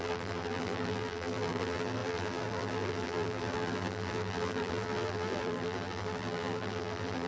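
Diesel engines of multi-axle self-propelled modular transporters running steadily while carrying a stone building, a constant engine hum over a broad wash of noise.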